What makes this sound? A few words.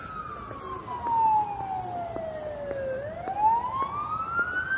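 siren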